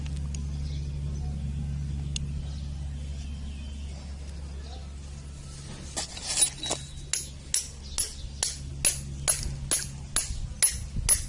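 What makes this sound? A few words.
hammer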